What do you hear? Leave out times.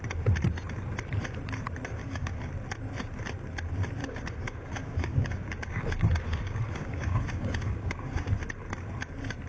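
Wind buffeting the onboard action-camera microphones and water rushing past the hull of an 18ft skiff sailing at speed, a loud, uneven low rumble with irregular knocks as the hull meets the chop.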